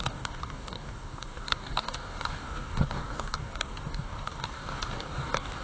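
Light rain: raindrops ticking irregularly, several a second, on the camera housing, over the low steady rumble of breaking surf.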